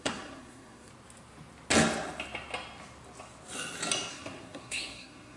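Metal clinks and knocks from a steel fitness pole's collar being twisted and shifted against the pole and chrome dome to line up its screw holes. The loudest knock comes about two seconds in, and a few clinks near the middle ring briefly.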